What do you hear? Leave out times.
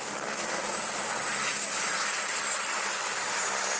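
Helicopter turbine engines and rotors running.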